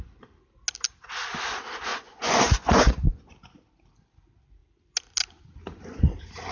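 Merle puppy snuffling and rubbing against the phone's microphone: bursts of close, breathy rustling, loudest about two and a half seconds in, a short pause, a few sharp clicks, then more rustling.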